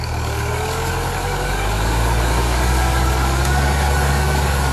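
Kubota M6040SU tractor's diesel engine running as the tractor sits stuck in paddy mud, getting louder about two seconds in.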